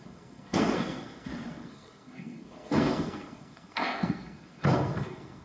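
Clean and jerk on a wooden lifting platform: four sudden thuds of the lifter's feet and the loaded barbell as he catches the clean and then drives and catches the jerk overhead, the sharpest just over four and a half seconds in.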